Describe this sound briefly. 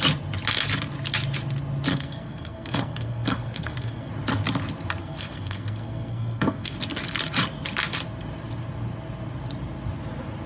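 Stretchy slime being handled, squished, stretched and folded by hand, with dense sharp clicks and pops as air pockets in it burst. Two low thuds as it is pressed down.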